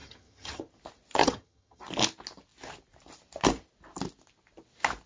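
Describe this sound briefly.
Hands squishing, stretching and pressing a mixed clear and fluffy slime, giving irregular sharp pops and crackles as air trapped in the slime bursts, often in quick clusters with a few louder snaps.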